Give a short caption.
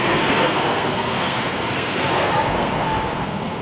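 Boeing 777-300 jet airliner's engines as it lands.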